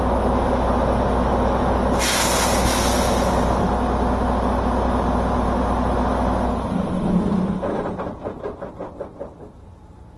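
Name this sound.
truck engine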